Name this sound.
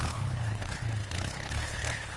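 ATV engine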